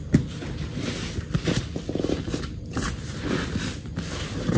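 A canvas backpack being handled: fabric rustling with scattered small clicks, a sharper click about a third of a second in and a quick run of ticks a little past two seconds.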